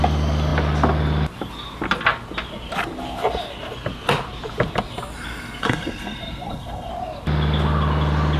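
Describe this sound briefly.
Clicks and knocks of hand tools and metal parts while a scooter's exhaust and rear wheel are worked on.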